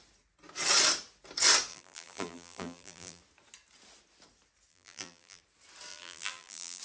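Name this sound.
chisel scraping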